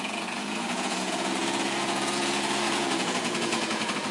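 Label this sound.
scooter engine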